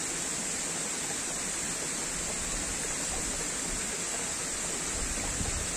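Stream water rushing and babbling over rocks as a steady, even noise. A few low bumps come near the end.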